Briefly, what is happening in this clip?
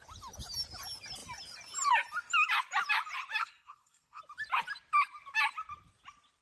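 A dog shut in a wire crate whining and crying in high notes that slide up and down.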